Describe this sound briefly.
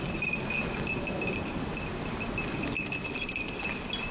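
Small metal bell jingling continuously.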